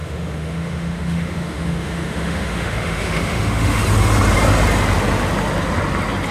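A small car passing close by: engine and tyre noise swell to a peak about four seconds in, then fade as it drives away.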